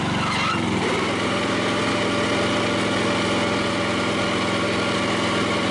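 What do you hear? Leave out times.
Craftsman riding lawn mower's engine running hard under load while its rear tires spin in place in a burnout, the mower held by a chain.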